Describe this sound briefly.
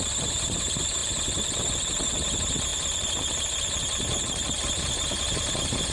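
Diesel engine of a HOWO 380 truck idling.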